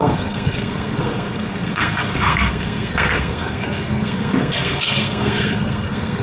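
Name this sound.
spoon and tray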